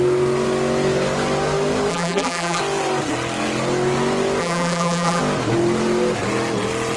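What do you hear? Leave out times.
Mega truck engine held at high revs in a long burnout, tires spinning. It runs as a loud, steady drone whose pitch sags and recovers a few times.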